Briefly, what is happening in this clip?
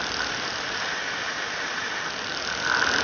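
Motor and propeller of an FPV model aircraft running steadily in flight, mixed with wind rush, heard from the onboard camera.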